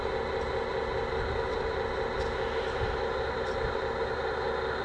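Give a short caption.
Radio-controlled dump truck's tipper drive whining steadily as the bed slowly rises and the load of sand slides out.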